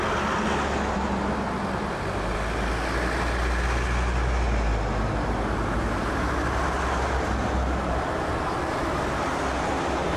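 A column of Mercedes-Benz G-Class off-road vehicles driving past close by one after another, a steady mix of engine rumble and tyre noise.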